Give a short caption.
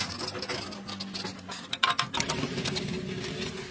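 Irregular metal clicks, knocks and scraping as the rusty sheet-metal hopper of a powder grinding mill is handled and its throat scraped clean by hand.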